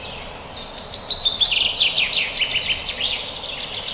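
A songbird singing a fast run of short, high chirps, starting about a second in, over a steady hiss of forest ambience.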